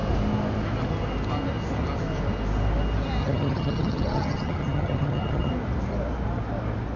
Embassy of the Russian Federation - "Stop Putin, Stop the War!" 3
17 March 2022, 17:25